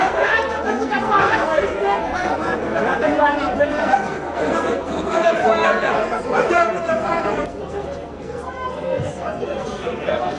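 Many people talking at once: a crowd of spectators chattering, several voices overlapping into a steady babble.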